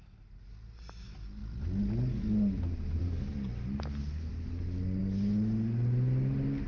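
Volkswagen Corrado's VR6 engine accelerating hard through the gears, heard from inside the cabin: quieter for about two seconds, then the revs climb repeatedly, dipping at each gear change, with one long pull near the end.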